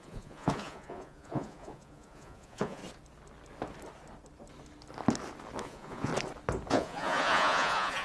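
Footsteps of trainers on a wooden floor, a person pacing with a soft knock about once a second. Near the end comes a louder rush of noise lasting about a second.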